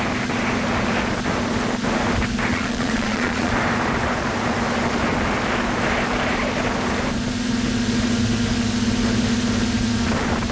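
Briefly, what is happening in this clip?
Drone's electric motors and propellers buzzing steadily in flight, heard from the camera on board, over a hiss of rushing air. The pitch dips and rises a little now and then.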